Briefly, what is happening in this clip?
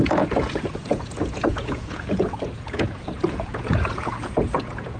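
Lake water slapping against the hull of a plastic sit-on-top kayak under way, in irregular knocks and thuds.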